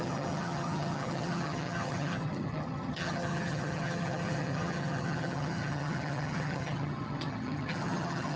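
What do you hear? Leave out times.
Tractor-driven PTO wood chipper running.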